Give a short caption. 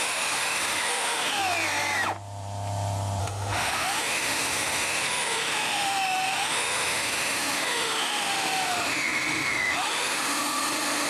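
Makita UC4020A corded electric chainsaw with a 40 cm bar cutting through a thick log.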